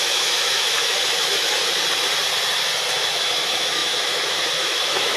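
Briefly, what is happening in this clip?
Steady hissing outdoor background noise with a faint, even high tone running through it; no distinct calls or knocks stand out.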